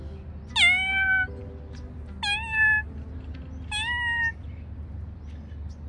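A tabby cat meowing three times, about a second and a half apart, while being stroked. Each meow starts high, drops quickly in pitch and then holds steady.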